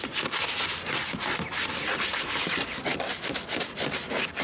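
A brush scrubbing out an animal's water container in quick, uneven strokes.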